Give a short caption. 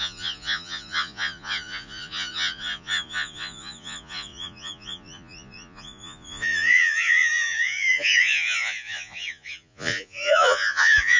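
Loud laughter in quick repeated bursts, breaking later into high-pitched squealing laughs.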